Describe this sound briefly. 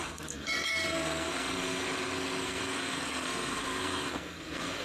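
Mitsubishi Fuso Canter dump truck's diesel engine labouring and revving, the pitch rising and falling as the truck struggles through deep mud.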